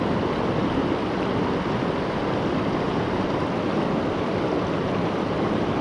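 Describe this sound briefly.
River rapids rushing: a steady, even noise of fast-flowing current over rocks, loud enough to crowd out speech.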